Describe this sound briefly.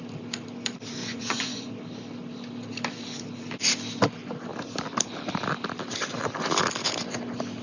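Clear acrylic setup gauges and small parts handled on a wooden tabletop: scattered light clicks and scrapes.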